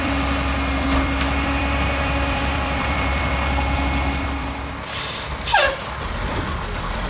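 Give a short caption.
Mack rear-loader garbage truck with an EZ Pack Goliath body, diesel engine running steadily.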